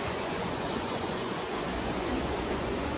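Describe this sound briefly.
A steady rushing noise.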